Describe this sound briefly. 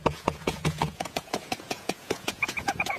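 Hand tools chipping and scraping into packed earth in a fast run of strikes.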